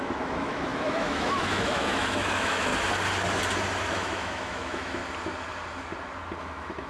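A road vehicle passing by: engine and tyre noise swells to a peak about two and a half seconds in, then fades away.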